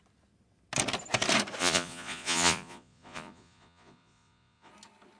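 Mechanical clattering: a faint low rumble, then about a second and a half in a loud run of sharp clicks and clunks lasting about two seconds that fades away, with a short, quieter mechanical whir near the end.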